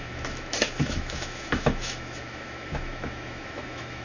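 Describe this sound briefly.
Foil trading-card packs being torn open and crinkled by hand, with scattered sharp rustles and clicks of cardboard and cards being handled.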